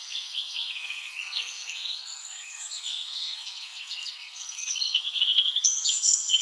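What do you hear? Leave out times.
Forest songbirds singing.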